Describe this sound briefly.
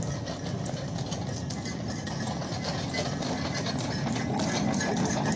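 A bullock cart heavily loaded with stones rolling on an asphalt road: a continuous rattle of the wheels and load.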